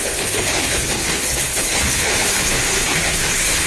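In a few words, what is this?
frying oil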